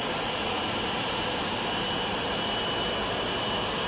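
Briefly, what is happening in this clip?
A Boeing 777-200ER's twin jet engines running at taxi power as the airliner rolls in toward its stand.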